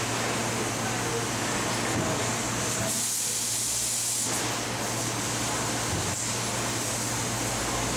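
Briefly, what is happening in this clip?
TRUMPF laser cutting machine running while cutting sheet metal: a steady hum under a hiss of cutting gas.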